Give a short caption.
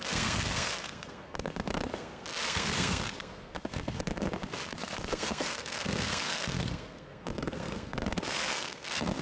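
Professional fireworks display: a rapid, continuous run of aerial shells bursting with sharp bangs.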